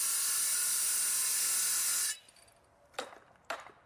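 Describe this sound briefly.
Handheld angle grinder cutting through flagstone, a loud gritty whine with stone-cutting hiss.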